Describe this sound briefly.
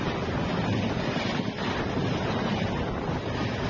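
Indian Railways passenger train running past at speed on the adjacent track, close by: a steady loud rush of wheels on rails and displaced air, with wind buffeting the microphone.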